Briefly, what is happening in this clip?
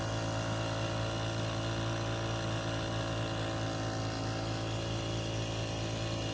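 Small petrol engine of a Sprayman SP 2000 engine spray pump running at high throttle while it sprays.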